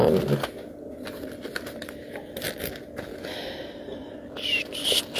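Handling noise: light crinkling and scattered small clicks as jewelry and its wrapping are handled close to the microphone.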